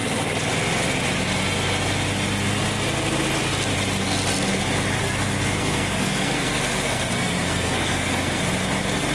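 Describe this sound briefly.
Zero-turn riding mower's engine running steadily under load as it cuts deep, overgrown grass.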